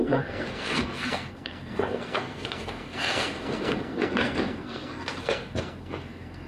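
A thick foam packing insert being lifted and worked free of a rifle case by hand: rustling and scraping of foam against foam and cardboard, with several short knocks.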